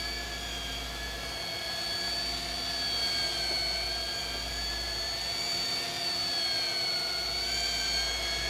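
Sportfishing boat's engines running under way: a steady high whine over a low rumble, the pitch wavering slightly about two-thirds of the way through.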